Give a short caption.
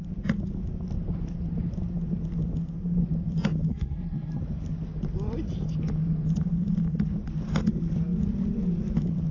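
Wind on a parasail rig over open water: a steady low hum with scattered sharp clicks.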